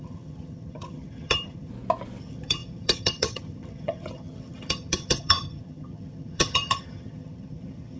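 Metal spoon clinking and tapping while sweetened condensed milk is scraped from its can into a glass blender jar: a dozen or so sharp, irregular clinks, some in quick runs of two or three.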